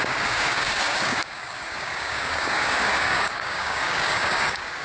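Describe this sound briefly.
Heavy rain pouring on a flooded street, a steady rushing hiss of water, with cars pushing through the floodwater.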